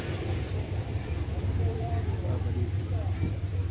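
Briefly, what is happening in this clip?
A pickup truck driving past.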